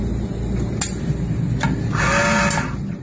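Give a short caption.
Bench-top brush spring assembly machine cycling after its two palm buttons are pressed.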